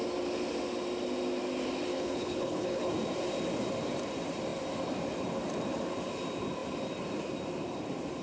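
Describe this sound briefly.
The four turbofan engines of a Boeing 747-400F freighter running at taxi power close by: a steady jet whine with several held high tones over a broad roar.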